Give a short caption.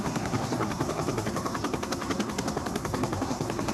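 Helicopter rotor chopping at a rapid, even beat.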